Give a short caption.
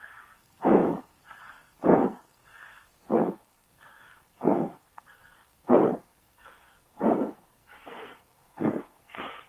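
A person breathing hard close to the microphone.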